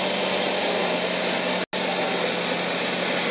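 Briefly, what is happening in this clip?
CAT D6T bulldozer's diesel engine running steadily under load as it pushes mud with its blade.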